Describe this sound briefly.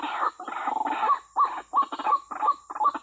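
White-breasted waterhen (ruak-ruak) lure call, the female's call used to draw in males, repeated rapidly as a dense run of notes.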